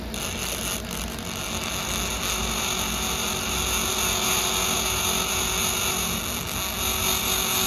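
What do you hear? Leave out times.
A small electric motor whining steadily.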